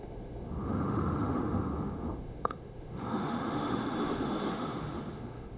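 A woman's slow, faint breathing: two long, deliberate breaths of about two seconds each, with a brief click between them.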